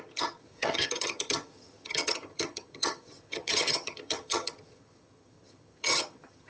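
13mm spanner being worked on a steel post clip's bolt to tighten it: repeated bursts of metal clicking, about one burst a second, stopping about four and a half seconds in, with one last burst later.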